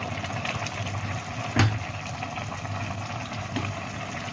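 A pot of bubbling, sizzling broth with chicken while a spatula scrapes liver off a plate into it, with a sharp knock about two seconds in.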